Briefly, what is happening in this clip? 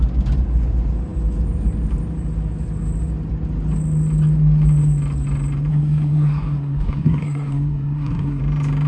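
Diesel bus engine, whose turbo is leaking, idling steadily.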